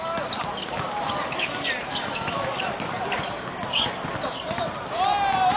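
Footballers shouting and calling to each other during play, with short knocks of the ball being kicked and of feet on the pitch. The voices grow louder about four and a half seconds in.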